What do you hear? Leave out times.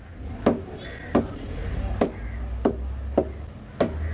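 Heavy curved fish knife chopping through fish into the wooden cutting table.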